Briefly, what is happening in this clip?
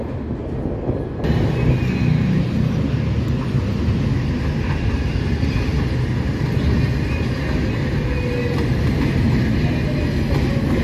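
R188 subway cars of the 7 train running along the elevated steel structure, with a steady rumble of wheels on rail.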